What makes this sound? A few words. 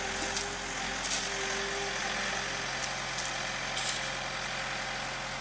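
construction equipment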